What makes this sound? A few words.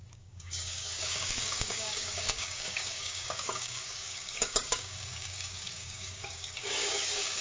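frying onion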